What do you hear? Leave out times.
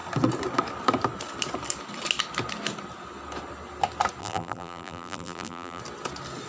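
Irregular plastic clicks, taps and clatter as a toy remote-control car and its remote are handled and loaded with batteries.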